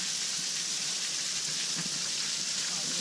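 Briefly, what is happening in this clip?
Steady hiss of a waterfall's water and spray falling onto rock.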